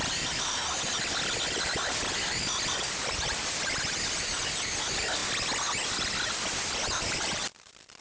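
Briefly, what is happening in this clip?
Electric angle grinder with an abrasive disc grinding down welds on a steel rust-repair patch: a steady high whine over the hiss of the disc on metal.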